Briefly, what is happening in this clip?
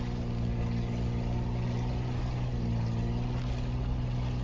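Off-road 4x4's engine heard from inside the cabin, pulling steadily along a dirt track.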